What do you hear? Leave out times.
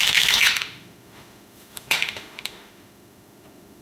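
Pastel-blue slime being pressed and squeezed by hand, making sharp sticky pops and clicks.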